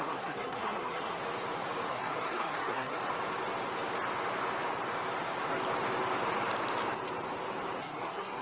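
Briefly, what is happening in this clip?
Steady drone inside a semi-truck cab at highway speed: engine hum with tyre and road noise.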